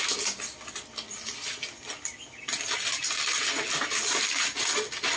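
Glossy gift-wrapping paper crinkling and tearing as a present is unwrapped by hand: scattered crackles at first, turning into a denser, continuous rustle about halfway through.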